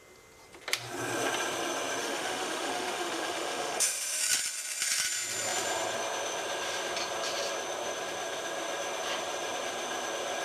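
Benchtop band saw switching on with a click about a second in, then running steadily as it cuts a thin aluminum sheet along a marked line.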